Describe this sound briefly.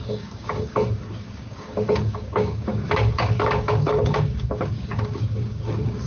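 Irregular metal clicks and clanks as the parts of a tractor's rear hitch and linkage are handled and worked loose, over a steady low hum.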